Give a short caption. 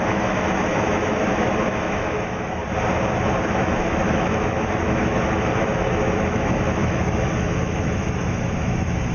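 Boeing 737 jet engines running loud and steady during the landing roll-out.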